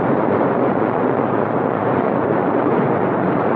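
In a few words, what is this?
record surface noise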